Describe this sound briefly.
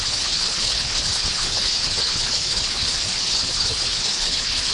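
Steady, even hiss of a shallow rainforest stream and forest ambience, unchanging throughout, with no distinct calls or footsteps standing out.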